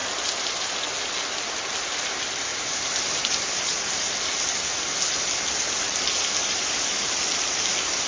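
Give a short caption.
Heavy rain pouring down and splashing on the ground, a steady hiss.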